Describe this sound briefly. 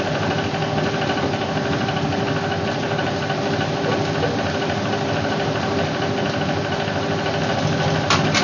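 A few sharp plastic clicks and knocks as hands fit parts back into a wall-mounted split air conditioner's indoor unit.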